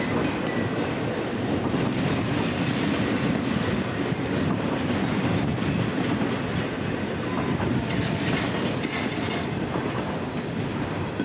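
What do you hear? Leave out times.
Norfolk Southern double-stack intermodal freight train's container well cars rolling past, a steady rumble dotted with frequent clicks of the wheels over the rail joints.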